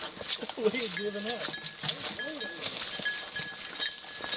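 Tracking dog whining in short rising-and-falling cries as it pulls along on the leash. Footsteps crunch and swish through brush, and a steady high insect drone runs underneath.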